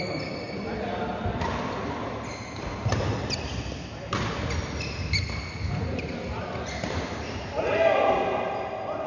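Badminton rally in a large, echoing indoor hall: sharp racket strikes on the shuttlecock come every half second to a second through the first half, with short high squeaks of shoes on the court mat. Near the end, players' voices rise as the rally ends.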